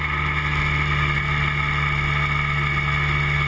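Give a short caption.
Flex-wing microlight trike's engine and propeller droning steadily in cruising flight.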